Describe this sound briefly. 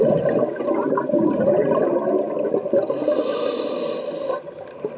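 Scuba diver's breathing heard underwater through a camera housing: a continuous crackling, bubbling rush of exhaled bubbles from the regulator.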